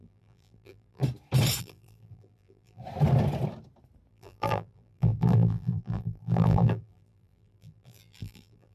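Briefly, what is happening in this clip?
Irregular clattering and knocks of kitchenware being handled: an aluminium cooking pot, plastic containers and bowls bumping together, in a dozen or so short bursts with pauses between.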